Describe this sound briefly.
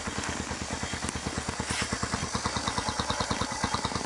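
Honda MSX125's single-cylinder four-stroke engine idling, with its firing pulses coming evenly and quickly at a steady pace.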